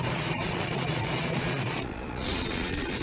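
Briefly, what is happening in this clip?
Steady hiss of rushing air from compressed-air blow-gun cleaning, with a Ruwac DS 6 industrial dust extractor sucking through its hose.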